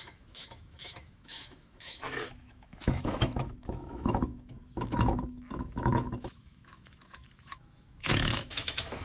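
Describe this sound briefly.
Ratchet wrench clicking in a steady run as the brake caliper bolts are tightened.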